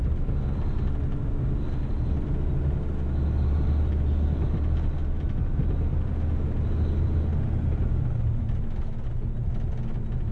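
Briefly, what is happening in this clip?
Isuzu heavy truck's diesel engine and road noise heard from inside the cab while driving: a loud, steady low drone.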